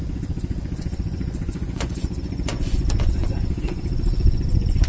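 A motor running steadily with a low, fast-pulsing rumble, getting louder near the end, with a few light clicks.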